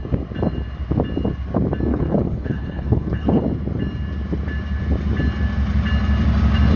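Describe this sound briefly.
GE Dash-9 diesel-electric locomotives pulling a loaded iron ore train away from a station.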